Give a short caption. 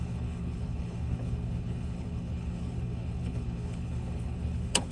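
A steady low machine hum throughout, with a few light clicks and taps from the electrical wires being handled and pulled through the box.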